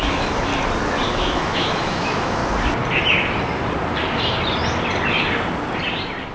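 Birds chirping over a steady outdoor background hiss, the whole ambience fading down near the end.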